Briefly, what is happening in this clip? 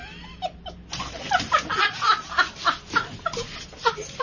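Dog protesting at being offered medicine, described as aggressive: one drawn-out whining call.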